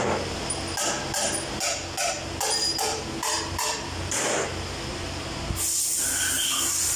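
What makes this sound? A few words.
metal tools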